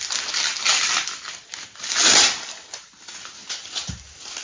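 Gift wrapping paper being handled, crinkling and tearing as a present is unwrapped, with one louder rip about halfway through and a soft low bump near the end.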